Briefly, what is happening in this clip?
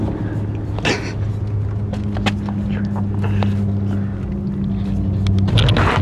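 A car's steady low hum.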